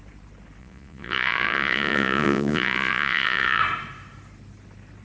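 A tokusatsu monster's screeching cry: two long, pitched calls with a short break between them, starting about a second in. It is a cry of pain as its eye is jabbed. A faint steady hum from the old soundtrack runs underneath.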